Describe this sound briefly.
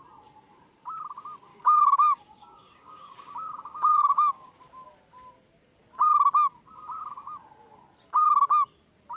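Local zebra doves (perkutut) cooing.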